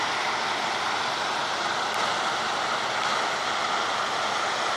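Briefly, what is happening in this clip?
Claas combine harvester running in the field, heard as a steady, even rushing noise without a distinct engine note.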